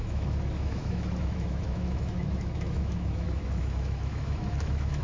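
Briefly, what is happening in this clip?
Inside the cab of a 1994 Mahindra jeep driving slowly over a rough dirt track.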